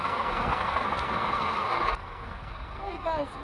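Low engine rumble from vehicles idling in stalled traffic, under a loud rushing hiss that cuts off suddenly about one and a half seconds in. A woman starts talking near the end.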